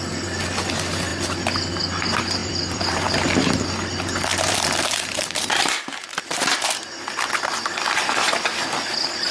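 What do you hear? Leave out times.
Rustling and crinkling as a foil-wrapped first-aid packet and the nylon kit pouch are handled, with scattered small clicks and knocks.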